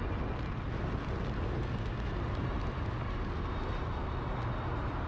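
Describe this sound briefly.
Wind buffeting a microphone held outside a moving car, mixed with road and tyre noise at driving speed.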